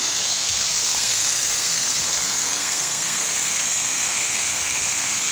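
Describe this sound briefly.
Steady rushing of falling water, an even hiss with no breaks.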